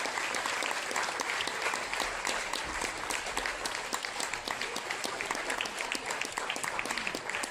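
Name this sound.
applause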